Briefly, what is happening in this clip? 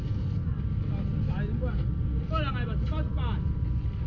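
A steady low mechanical rumble with a faint steady whine over it, under scattered voices from a crowd.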